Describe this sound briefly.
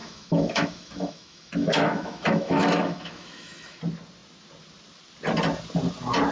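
Steel bandsaw blade rattling and clanking against the Wood-Mizer LT15 sawmill's blade wheels and housing as it is worked into place by hand: a string of irregular metallic clatters.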